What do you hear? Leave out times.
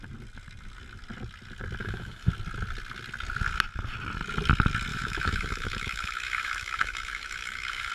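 Electric trolling motor running with a steady whine, its propeller churning and splashing water near the surface.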